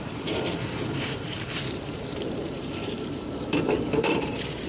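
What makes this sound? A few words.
knife chopping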